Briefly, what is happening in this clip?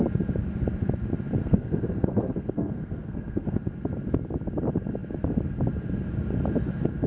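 Wind buffeting the microphone: a heavy, uneven rumble that gusts and drops from moment to moment. Beneath it runs a faint, steady high whine.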